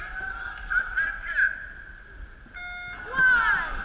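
Race start horn gives one short, steady blast about three seconds in, the signal to go; it is followed at once by loud shouting from the dragon boat crew as they start to paddle. Voices call before the horn.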